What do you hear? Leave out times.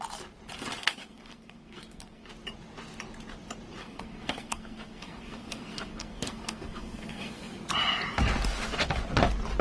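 Crisp crackling and rustling.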